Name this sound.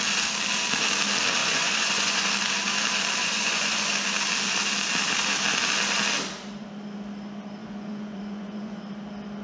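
arc welder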